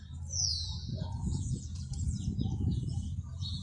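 Small birds chirping: a busy run of short, high calls with one clear falling note about half a second in, over a steady low rumble.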